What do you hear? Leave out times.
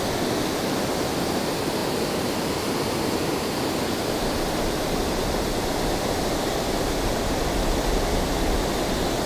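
Creek water pouring over a low dam, a steady rushing with no break.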